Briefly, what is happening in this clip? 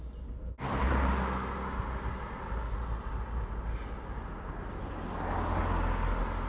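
Road traffic: motor vehicles passing, a steady rush of tyre and engine noise.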